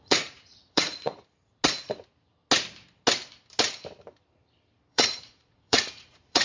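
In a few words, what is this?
airsoft pistol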